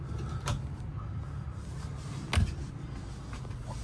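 Overhead wooden cabinet door shutting with one sharp knock about two-thirds of the way through, after a lighter click a little under a second in. A low steady hum runs beneath.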